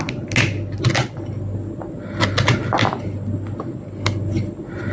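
Kitchen knife cutting small rootlets off a celeriac root. It makes a series of sharp, crisp snicks and scrapes in quick clusters, with a pause of about a second between them.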